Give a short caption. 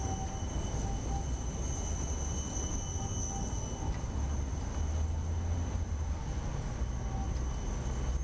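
Siemens Combino low-floor tram rolling past close by on curved track: a steady low rumble of the wheels and running gear, with thin high squealing tones from the wheels on the curve.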